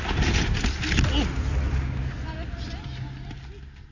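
Indistinct voices over a steady low rumble of outdoor race-course sound, gradually fading out toward the end.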